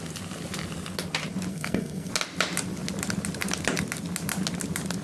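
Fire crackling: irregular sharp pops and snaps over a steady low hum.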